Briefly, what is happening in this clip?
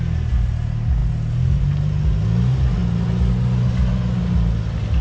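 Jeep Wrangler TJ engine running at low revs while crawling over rocks, its pitch dipping and rising a few times as the throttle is worked.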